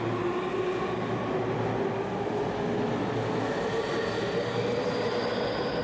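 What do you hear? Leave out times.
Tokyu 5050 series electric train pulling out of a station, its VVVF inverter and traction motors giving a whine that climbs slowly and steadily in pitch as the train gathers speed, over a rumble of wheels on rail.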